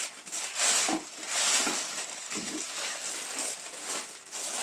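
Crinkly silver present wrapping rustling and crackling in irregular surges as it is pulled open by hand.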